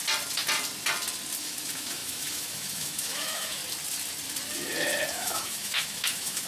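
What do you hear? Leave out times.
Sliced onions sizzling in oil and butter on a hot flat-top griddle.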